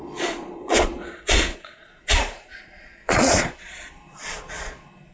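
A man's stifled laughter: about seven short breathy puffs through the nose and mouth, the loudest a little past the middle.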